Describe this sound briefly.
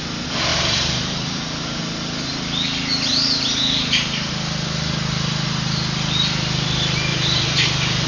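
Small birds chirping and calling again and again.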